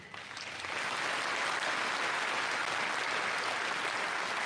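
A large seated audience applauding, swelling over the first second and then holding steady.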